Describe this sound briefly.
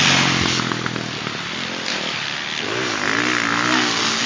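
Motocross dirt bike engines revving hard.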